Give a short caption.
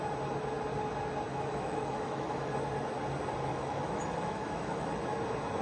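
Large Škoda SRM 125/4000 CNC lathe running, a steady mechanical hum with a steady whine over it.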